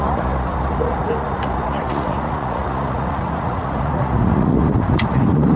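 Steady outdoor background noise with a low rumble, which grows louder and rougher about four seconds in. A single sharp click comes shortly after.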